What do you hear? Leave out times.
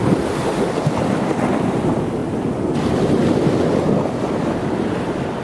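Ocean surf breaking on a beach.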